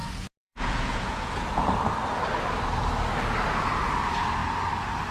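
Car passing on the street, its tyre and road noise swelling through the middle and fading, over a steady low outdoor rumble. The sound drops out completely for a moment about half a second in.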